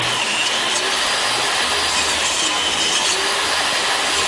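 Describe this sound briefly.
A pneumatic brad nailer firing a series of sharp shots into wood.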